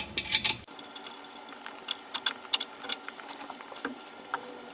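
Open-end wrench clicking against a bolt on the elliptical's steel frame: a scatter of light metal clicks as the wrench is fitted and worked to tighten the bolt.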